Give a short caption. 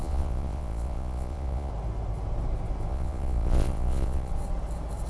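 Steady road and engine noise of a car driving, heard inside the cabin.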